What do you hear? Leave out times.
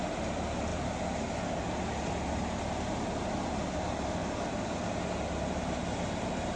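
Diamond thresher running steadily with the tractor behind it, threshing taramira (rocket) stalks: a loud, even mechanical drone.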